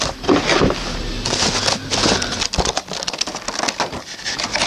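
Clear plastic tray insert of a trading-card box being handled: a scattered run of small clicks, taps and crinkles of the plastic.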